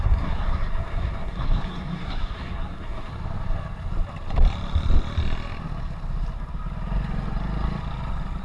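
Honda Win single-cylinder motorcycle engine running at low speed on a rough dirt trail, with a steady low rumble and a thump about four and a half seconds in.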